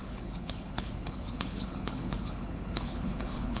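Chalk writing on a blackboard: a run of quick taps and short scratchy strokes as characters are written.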